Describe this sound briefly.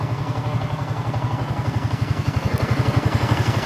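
Yamaha Y15ZR's 150 cc single-cylinder four-stroke engine, nearly new at about 450 km and on its stock exhaust, idling steadily.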